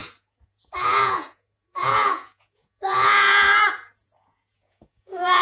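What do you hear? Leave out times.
A toddler boy screaming in play: four short cries that grow louder.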